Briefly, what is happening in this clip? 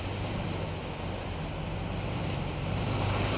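An off-road 4x4's engine running through a forest puddle, with water splashing and rushing around the vehicle.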